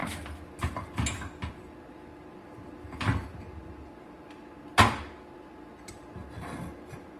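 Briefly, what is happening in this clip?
Clinks and knocks of steel tongs, a metal ingot mold and a freshly cast brass ingot being tipped out and handled on a firebrick and metal pan.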